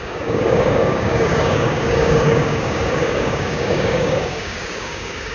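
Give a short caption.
Pesa Elf EN76 electric multiple unit passing.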